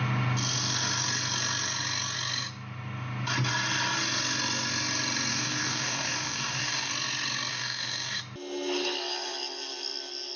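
Wood lathe running, with a spindle gouge side-cutting the inside of a spinning wooden bracelet blank: a steady motor hum under a hissing, scraping cut that stops briefly about 3 seconds in and then resumes. The hum shifts higher near the end while the cutting goes on.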